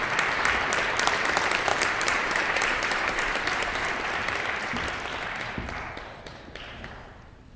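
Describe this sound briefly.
Audience applauding.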